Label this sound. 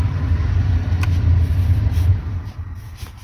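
machine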